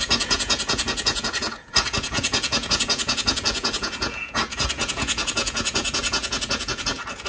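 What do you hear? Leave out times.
Scratch-off lottery ticket being scraped with a small round scratcher, the latex coating rubbed off in long runs of quick back-and-forth strokes.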